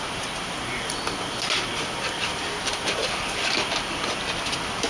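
Kitten scrabbling in a plastic window-box planter among dry plant stems: scattered light ticks and rustles, the sharpest click about one and a half seconds in.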